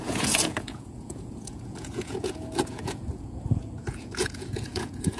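Rough scraping and tearing noise, loudest in a short burst just under half a second in, then scattered light knocks and scrapes over a low, steady rumble.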